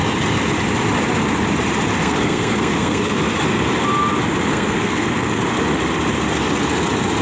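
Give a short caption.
Malkit 997 combine harvester running steadily under load as it cuts and threshes wheat.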